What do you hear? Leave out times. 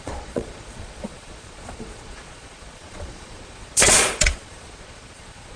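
Pneumatic nail gun driving nails into a wooden board.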